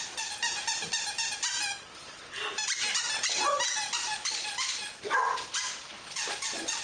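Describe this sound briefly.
Young Xoloitzcuintli puppies barking and yipping in play, short calls coming in bunches over a rapid clatter of quick clicks.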